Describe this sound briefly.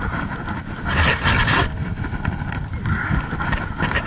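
Choppy water slapping against the hull of a small fishing boat.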